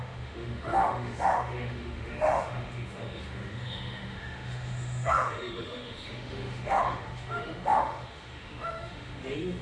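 A dog barking in short single barks, about ten in all at uneven intervals, over a steady low hum.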